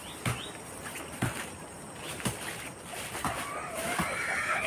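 Machete chopping into a palm trunk: five sharp blows about a second apart. Fowl calling starts in the last second or so.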